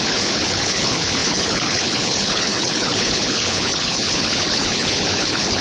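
Heavy rain falling steadily on waterlogged grass and puddles, an even hiss of drops.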